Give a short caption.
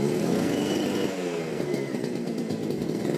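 1970 Fichtel & Sachs Stamo single-cylinder two-stroke stationary engine.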